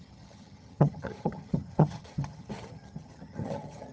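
A goat's hooves knocking on a hollow wooden deck as she walks up: a quick, uneven run of about ten sharp knocks over two seconds, the loudest about one and two seconds in.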